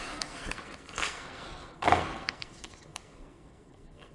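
Small clear plastic parts bag crinkling and rustling in the hands as a plastic propeller is taken out, with a few light clicks; the loudest rustle comes about two seconds in, then it settles to soft handling.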